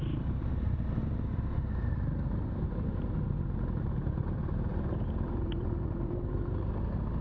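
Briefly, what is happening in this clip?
BMW R1200GS Adventure's flat-twin engine running at low trail speed, its pitch wavering up and down with the throttle, over a steady low rumble.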